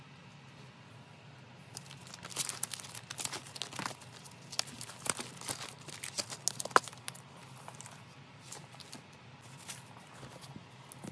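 Clear plastic binder sleeves crinkling and rustling as photocard binder pages are handled and turned, with scattered clicks and taps, the sharpest about six and a half seconds in. A steady low hum lies underneath.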